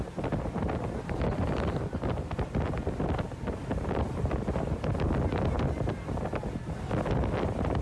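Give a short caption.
Open speedboat under way across choppy water, with loud, gusting wind buffeting the microphone over the boat's motor and the rush of water.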